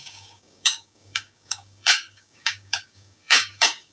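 A series of about eight short, sharp clicks, irregularly spaced, with a faint low hum underneath.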